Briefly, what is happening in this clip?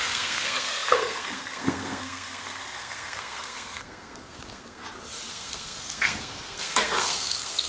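Small whole potatoes frying in mustard oil in a pan, a steady sizzle with occasional knocks and scrapes of a spatula against the pan.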